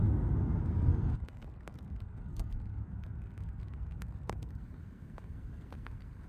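A loud low rumble stops abruptly about one and a half seconds in. After it come light rain and scattered raindrops ticking close by, over a faint low background noise.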